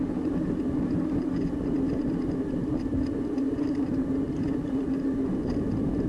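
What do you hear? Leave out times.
Electric mountain bike riding along a dirt track.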